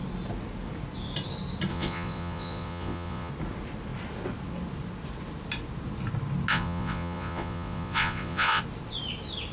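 A few sharp metal clicks and knocks as the aluminium toy steam engine is handled and a cylindrical burner is pushed in under its boiler, the loudest knock near the end. Small birds chirp faintly in the background about half a second in and again near the end.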